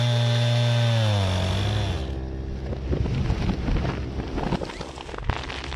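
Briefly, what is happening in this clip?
Stihl gas chainsaw cutting through a log and into the trunk of a standing tree, its engine revving up and down under load.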